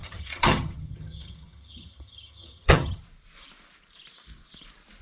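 Two loud thuds about two seconds apart, from the cab door of a Scania truck being shut.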